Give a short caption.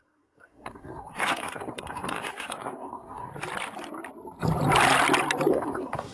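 Scuba diver breathing through a regulator underwater.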